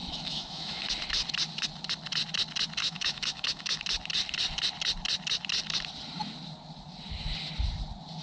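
Rapid back-and-forth scrubbing strokes, about five or six a second for some five seconds, as soil is cleaned off an enamelled Roman brooch. There is faint rustling of handling before and after.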